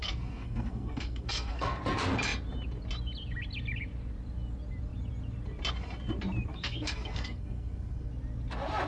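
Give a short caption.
Plastic parts of a toy tractor and trolley clicking as they are hooked together.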